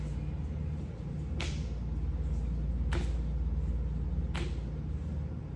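Sharp, swishing hits repeating about every second and a half over a steady low hum.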